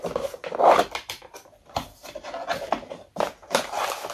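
Paper and cardboard packaging rustling and scraping as hands work through the inserts of a camera box, in irregular bursts with the loudest about a second in.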